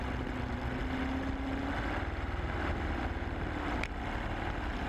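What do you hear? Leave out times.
Small racing garvey's motor running hard under way.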